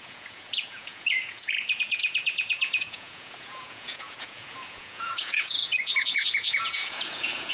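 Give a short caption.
Several songbirds chirping and singing, their calls overlapping: short whistled notes, runs of quickly repeated notes and fast trills.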